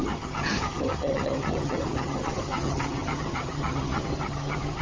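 Golden retriever panting steadily with its mouth open, in quick, even breaths.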